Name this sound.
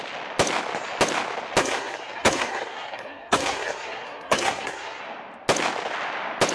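rifle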